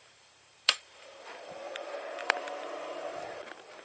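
Handling noise from a handheld camera being moved: a sharp click about a second in, then a faint rubbing rustle for a couple of seconds with another small click in the middle.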